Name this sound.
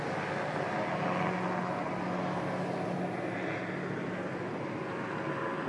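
helicopter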